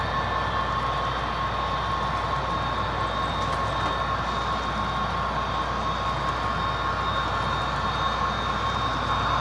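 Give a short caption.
HO-scale model train running: covered hopper cars rolling along the track with a steady rolling noise and whine.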